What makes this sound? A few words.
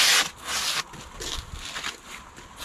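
polystyrene board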